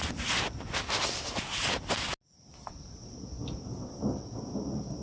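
Close, crackly rustling noise that cuts off abruptly a little over two seconds in. Then night insects keep up a steady high drone, with a faint low rumble of distant thunder.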